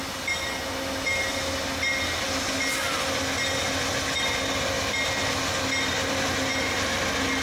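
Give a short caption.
Amtrak passenger train moving along the track.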